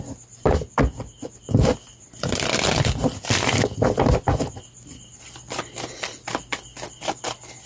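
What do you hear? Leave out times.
A deck of tarot cards being shuffled by hand: quick, irregular runs of card clicks and rustling.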